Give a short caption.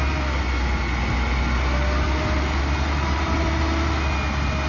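Heavy diesel engine of construction machinery running continuously, with a strong low hum and a pitch that wavers up and down as it revs.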